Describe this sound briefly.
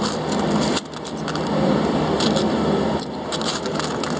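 Inside of a city bus: the engine hums low under a dense noise with many small rattles and clicks.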